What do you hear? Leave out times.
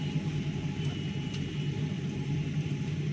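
Steady low rumble inside an airliner cabin while the plane taxis after landing, from the engines and the wheels rolling on the taxiway. A few faint clicks are heard over it.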